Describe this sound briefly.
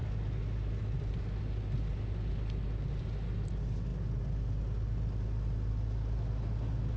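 Steady engine hum and road noise inside a moving car's cabin.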